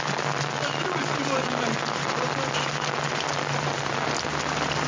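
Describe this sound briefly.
Steady rain falling, a dense patter of drops, with a steady low hum underneath.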